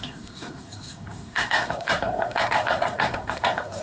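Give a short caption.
Small screw being turned out of a plastic carbon monoxide alarm case with a screwdriver.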